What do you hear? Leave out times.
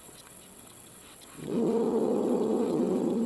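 White Scottish Fold cat yowling.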